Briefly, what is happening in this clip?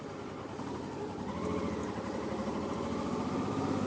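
Honda Deauville's V-twin engine running as the motorcycle is ridden, its pitch rising and falling with the throttle.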